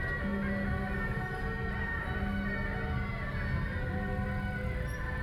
Chelutou St., 三重區, New Taipei City - Traditional temple festivals
4 November 2012, 10:11